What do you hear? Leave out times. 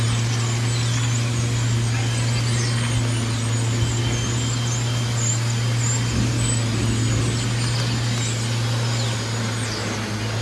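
Field ambience.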